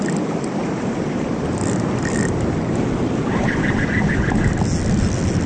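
Steady rushing of river water, with a few faint clicks as a spinning reel is wound in on a hooked fish.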